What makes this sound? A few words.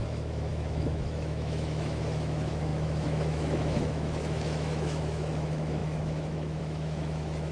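boat engine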